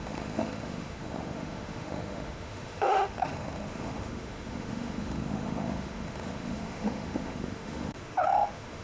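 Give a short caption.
Persian kitten purring, the purr swelling and easing with each breath.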